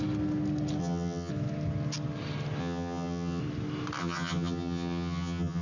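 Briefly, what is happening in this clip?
A steady motor hum with a few short, sharp clicks of small metal hardware being handled.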